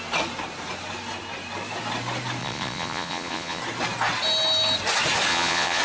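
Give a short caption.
Crawler bulldozer's diesel engine running as the machine pushes into a brick wall.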